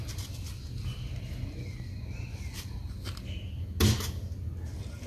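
A cornhole bean bag hitting the board with a single sharp thud about three and a half seconds in, after a fainter click near the start.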